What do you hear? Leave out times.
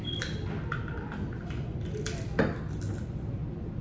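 Close-up eating sounds: crab legs and shells being cracked and picked apart by hand, heard as many small clicks and snaps. There are a few short high-pitched pings of a dish or glass being touched.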